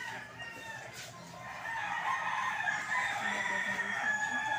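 Rooster crowing, with a long drawn-out crow from about two seconds in.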